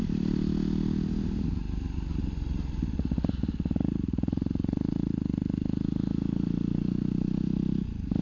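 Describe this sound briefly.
Yamaha WR250X's 250 cc single-cylinder four-stroke engine breathing through an FMF Mega Bomb header and FMF Q4 silencer while riding. It pulls up through the revs again and again, its pitch rising and dropping back at each gear change.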